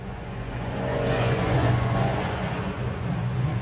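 A motor vehicle's engine running nearby, getting louder over the first second or two and then holding steady.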